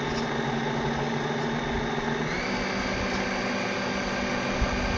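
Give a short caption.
RC model boat's electric drive motor running with a steady whine.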